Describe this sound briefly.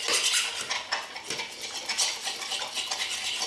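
Raw beaten eggs and milk being whisked with a utensil in a non-stick frying pan: fast, irregular scraping and clicking of the utensil against the pan.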